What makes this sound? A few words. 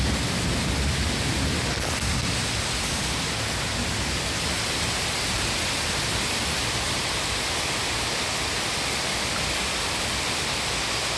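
thunderstorm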